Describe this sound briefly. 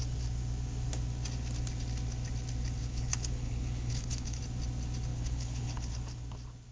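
Steady low machine hum.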